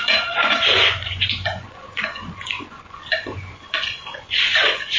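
Slurping spicy noodles with chopsticks from a plate, in short irregular slurps, with chopsticks clicking and scraping on the plate.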